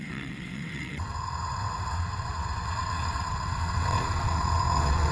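A pack of motocross dirt bikes accelerating off the start, their engines droning together. It sets in sharply about half a second in and grows steadily louder as the bikes approach.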